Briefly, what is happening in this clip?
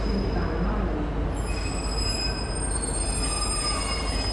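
Steel wheels of a Pacer diesel railbus squealing as it moves slowly round a tight curve: high-pitched squeals in two spells.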